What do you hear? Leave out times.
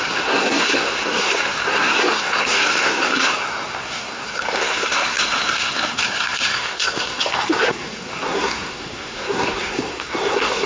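Splashing steps of a person wading through a shallow river, over the steady rush of the stream.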